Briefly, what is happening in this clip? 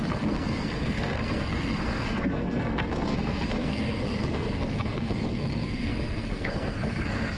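Wind buffeting the microphone of a handlebar-mounted action camera, with the rumble of a knobby fat tyre rolling over a dirt and gravel trail; a loud, steady noise with a deep rumble throughout.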